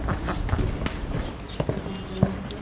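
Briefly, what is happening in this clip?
Domestic ducks quacking as they dabble in a muddy puddle, with many quick clicks from their bills working the water and mud.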